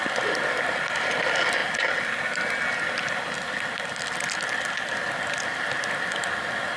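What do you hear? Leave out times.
Distant steam locomotive working a train, heard faintly as a steady rushing sound.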